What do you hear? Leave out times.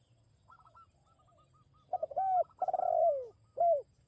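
Spotted dove and zebra dove cooing together.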